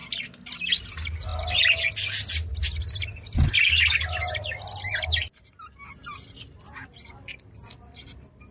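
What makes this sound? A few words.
budgie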